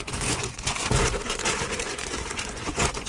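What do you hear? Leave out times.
Clear plastic parts bags crinkling and rustling as they are handled inside a cardboard box.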